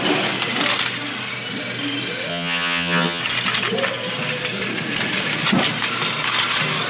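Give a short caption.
Motorised toy train running on plastic track: irregular light clicks and clinks over a steady hiss.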